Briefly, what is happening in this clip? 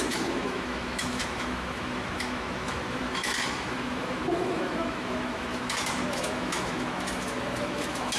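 Spanner clicking and clinking against the bolts and stainless steel frame of an inclined roller conveyor as its bolts are tightened: scattered sharp metallic clicks over a steady low hum.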